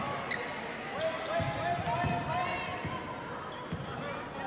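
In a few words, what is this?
basketball game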